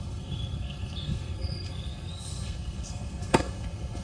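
A tennis ball bounced once on a hard court, a sharp single smack about three and a half seconds in. Birds chirp high and faintly over a steady low outdoor rumble.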